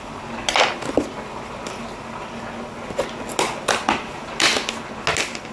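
Plastic food packaging being handled and opened by hand: a series of sharp crackles and clicks, about nine in all, the first loud one about half a second in and most of the rest bunched in the second half, over a faint steady hum.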